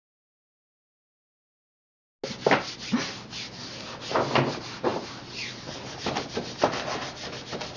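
A hand rubbing and smoothing self-adhesive wallpaper flat against a wall, a run of quick, uneven swishing strokes. The first two seconds or so are dead silence before the rubbing starts.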